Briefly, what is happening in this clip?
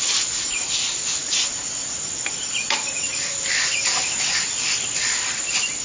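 Steady, high-pitched chorus of insects.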